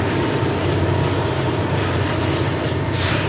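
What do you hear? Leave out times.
Long double-stack intermodal freight train rolling past.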